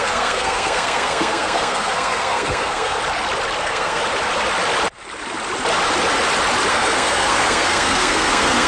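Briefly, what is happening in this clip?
Loud, steady rush of splashing water from pool fountains and water features.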